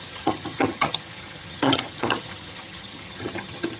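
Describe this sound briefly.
Metal spoon scraping and clinking against a ceramic plate and a non-stick frying pan as chopped spinach is pushed into the pan and stirred into onion frying in oil, over a low steady sizzle. The clinks come irregularly.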